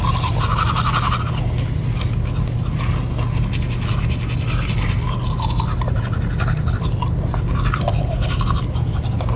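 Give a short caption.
Manual toothbrushes scrubbing teeth, several people brushing at once: a steady, rapid scratchy bristle sound.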